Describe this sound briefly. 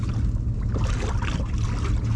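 Boat's outboard motor running steadily, a low hum, with scattered short knocks and rattles on board.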